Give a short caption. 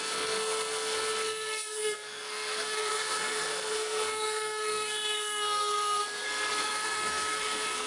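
Hand-held rotary tool with a small circular saw blade running at high speed and cutting through a thin plastic container: a steady high whine that wavers a little in pitch as the blade loads, over the rasp of the blade in the plastic, with brief dips in between.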